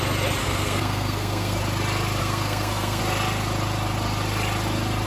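Open-sided shuttle buggy driving along a paved path: a steady low motor hum with tyre and wind noise.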